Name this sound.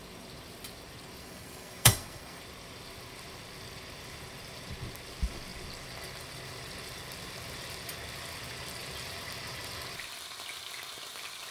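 frying food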